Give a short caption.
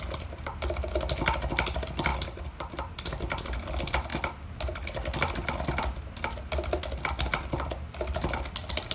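Fast, continuous typing on a custom 60% mechanical keyboard with silent Zealio Zilent V1 67g switches, PBT keycaps, and a steel plate on rubber gasket strips in a maple case. The keyboard is propped up on a laptop, so the keystrokes resonate quite a bit.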